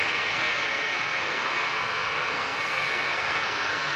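Jet airliner engines running at a steady pitch: an even rushing noise with a thin high whine held steady through it.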